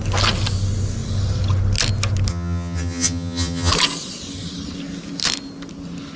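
Electric trolling motor humming steadily, its pitch stepping up about three seconds in, with several sharp clicks and a couple of short swishes over it.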